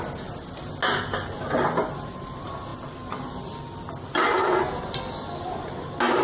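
Stainless-steel kitchenware clinking: a spoon and steel plate knocking against a steel mixer-grinder jar as grated coconut is tipped in, with about four separate clinks a second or two apart.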